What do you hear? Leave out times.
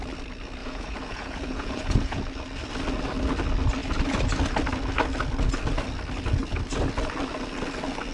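Orbea Occam TR mountain bike rolling down a rocky dirt trail: tyres crunching over dirt and stones, with frequent rattles and knocks as the bike goes over roots and rocks.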